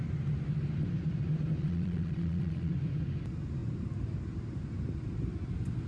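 Steady low rumble of cabin noise inside a Boeing 787 airliner in flight, heard from a passenger seat during the descent toward landing.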